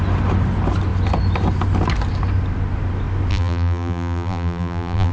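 Irregular light clicks and taps of plastic and metal as a car's front fog lamp and its bumper trim are worked by hand and with a small tool, over a steady low rumble.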